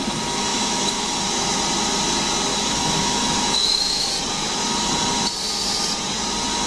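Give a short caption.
Small CNC lathe running, its spindle and drives whining steadily while a turning tool cuts the outer profile of a spinning Delrin part. The pitch and level shift a few times.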